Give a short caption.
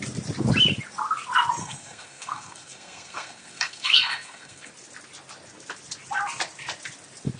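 Hailstones and rain striking a rooftop as many scattered sharp clicks.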